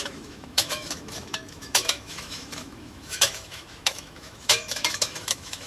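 A small folding hobo stove made of thin 0.3 mm spring-steel panels, the Bushbox Ultralight, clinking and rattling as it is tossed onto sandy ground and picked up again, over and over, to show it holds together. About a dozen sharp, irregularly spaced metallic clinks.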